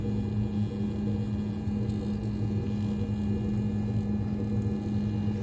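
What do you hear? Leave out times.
Steady low electrical hum.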